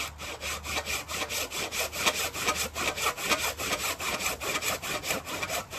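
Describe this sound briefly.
Hand saw cutting through a log for firewood: brisk, even back-and-forth strokes of the blade in the wood.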